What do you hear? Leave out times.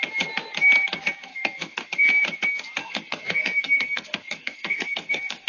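Fast, steady rhythmic clicking or rattling, with short high tones recurring over it: the soundtrack of a traditional dance video playing over a video call.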